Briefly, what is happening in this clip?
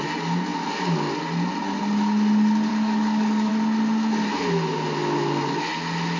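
Electric blender puréeing boiled spinach. After a few light clicks and knocks.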